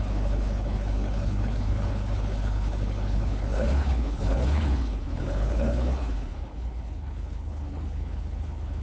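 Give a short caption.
Freshly built 1914cc VW air-cooled flat-four with dual Weber 44 IDF carburetors and a stainless A1 Sidewinder exhaust, running on an engine stand.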